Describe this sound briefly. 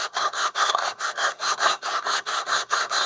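Hand saw cutting through a fly-screen frame piece in a plastic mitre box.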